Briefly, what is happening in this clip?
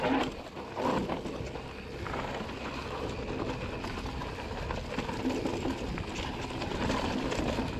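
Mountain bike descending a rocky dirt trail: tyres rolling over loose gravel and rock under steady wind noise on the microphone.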